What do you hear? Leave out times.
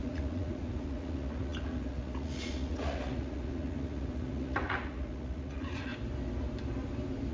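Metal chopsticks and tableware clinking now and then against dishes.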